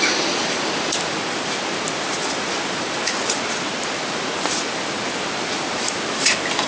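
Handling of an Olympus Zuiko 50mm f/1.8 lens on an Olympus OM20 35mm SLR: a few faint, sharp clicks as fingers grip the lens and turn it on its bayonet mount to take it off. The loudest click is about six and a half seconds in.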